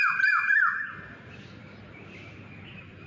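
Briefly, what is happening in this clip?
Asian koel calling: loud, repeated 'koo-oo' notes that rise sharply in pitch, strung in bouts of fast runs several notes long.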